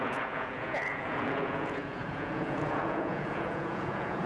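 Steady jet noise from the Red Arrows' BAE Systems Hawk T1 jets, the team flying in close formation overhead.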